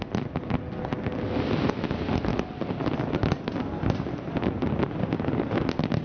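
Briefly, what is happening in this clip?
Fireworks display.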